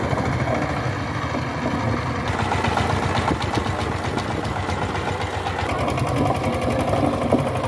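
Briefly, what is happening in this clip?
Diesel engine of a two-wheel power tiller running steadily with a fast, even knock, under load as its rotary blades till dry soil.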